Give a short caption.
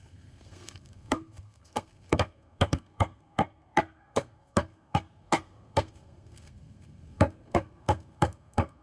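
Hand saw cutting through a log in runs of quick back-and-forth strokes.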